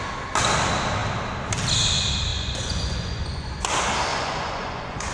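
Badminton rackets striking a shuttlecock in a rally, four sharp cracks a second or two apart, each echoing in the large hall.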